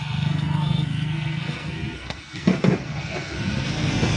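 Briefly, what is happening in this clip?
A motor vehicle engine runs and passes by, its hum swelling and easing.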